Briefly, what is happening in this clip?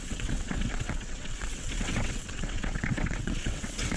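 Mountain bike tyres rolling fast over loose gravel and dirt trail, a continuous crunching and crackling of stones with the bike rattling, over steady wind noise on the microphone.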